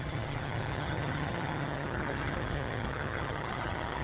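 Cat C15 ACERT inline-six diesel engine running at idle just after starting, its valve covers off and the valve train exposed. It is loud but even, with no ticking, tapping or knocking that the mechanic would call abnormal.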